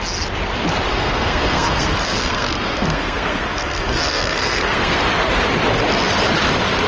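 Sea surf washing against shore rocks, mixed with wind buffeting the microphone: a steady, loud rush of noise.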